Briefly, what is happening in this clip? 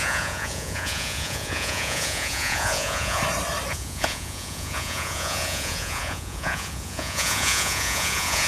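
Self-serve car-wash vacuum sucking through a long hose and nozzle: a steady rushing hiss over a low hum, rising and falling as the nozzle moves over the floor, with a few sharp clicks.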